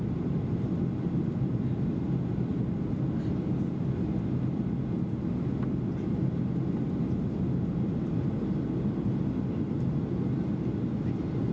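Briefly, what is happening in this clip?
Steady cabin noise of a Boeing 737-800 in descent, heard from inside the passenger cabin: the even, low drone of its CFM56 jet engines and the airflow over the fuselage, with no change in pitch or level.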